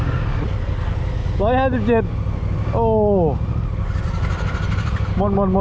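Steady low rumble of wind on the microphone and road noise from a small motorcycle rolling slowly along the road, with two short exclamations from the rider in the middle.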